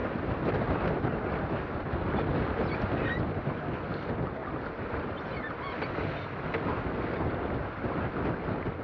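Strong wind buffeting the microphone and water rushing past the hull of a heeled Sonar keelboat sailing hard, a steady dense rush. A horn-like tone starts right at the end.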